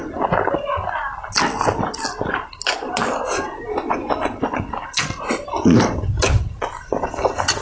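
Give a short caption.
A person eating noodles close to the microphone.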